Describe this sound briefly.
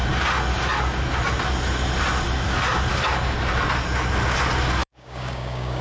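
Heavy construction machinery running loudly.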